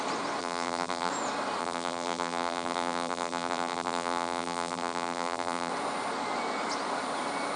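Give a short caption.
Steady outdoor background noise, an even low hum with no distinct events, with a few faint, short, high bird chirps.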